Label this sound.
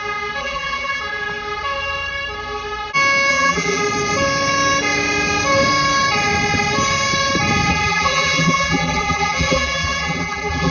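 siren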